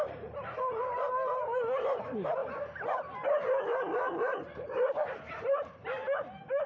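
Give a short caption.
A pack of leashed hunting dogs for boar hunting calling over one another: many dogs yelping and whining at once, high calls that slide up and down without a break.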